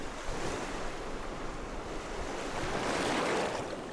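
Gulf surf washing in around the shins in shallow water, with a wave surging in louder about three seconds in.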